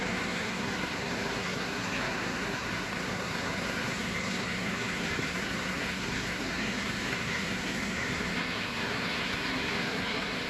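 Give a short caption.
Small engine running steadily, driving a sugarcane juicer's steel rollers as cane stalks are fed in and crushed.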